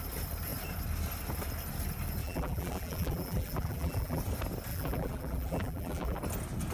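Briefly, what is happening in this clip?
Wind buffeting the microphone as a steady low rumble, with a few short knocks from handling.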